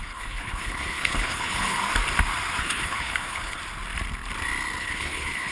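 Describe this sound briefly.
Motocross bike engine rising and falling in pitch as the rider opens and closes the throttle round the track, muffled by wind rushing over the helmet camera's microphone, with occasional sharp knocks from bumps.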